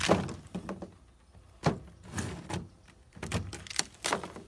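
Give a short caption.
A metal scraper scraping old beeswax comb off a wooden beehive frame.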